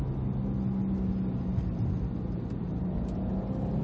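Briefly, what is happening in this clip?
Subaru WRX STI's turbocharged flat-four heard from inside the cabin while driving, the revs rising and falling through heel-and-toe downshifts.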